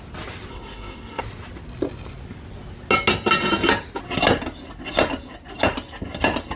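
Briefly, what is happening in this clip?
Brass blowlamp parts clinking against one another as they are handled and fitted.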